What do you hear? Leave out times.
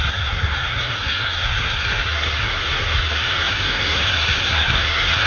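Wind buffeting a camera microphone on a moving drift trike, over a steady rolling hiss of the trike's wheels on asphalt.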